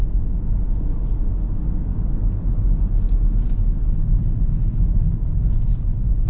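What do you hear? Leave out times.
A BMW car's engine and road noise heard from inside the cabin, a steady low rumble while it drives slowly.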